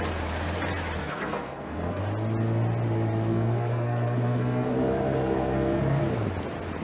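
Small boat's outboard motor running, revving up about one and a half seconds in, holding the higher speed, then easing back down near the end. A sharp snap sounds right at the start.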